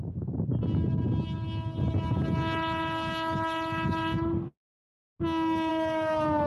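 Electric locomotive's horn sounding a long, loud blast over the low rumble of the passing train. The sound cuts out abruptly for a moment about two-thirds of the way through. The horn then resumes and drops slightly in pitch as the locomotive goes past.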